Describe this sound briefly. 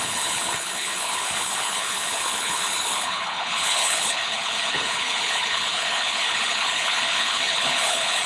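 Large sawmill band saw headrig running and cutting through a debarked meranti log, a steady, continuous sawing noise of the blade in the wood.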